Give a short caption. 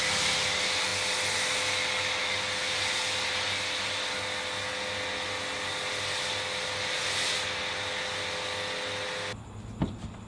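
Pressure washer running and spraying snow foam onto a car: a steady hiss of spray over a constant motor hum.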